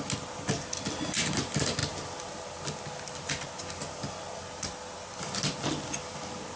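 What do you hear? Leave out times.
Plastic K'nex rods and connectors clicking and snapping together as pieces are handled and fitted.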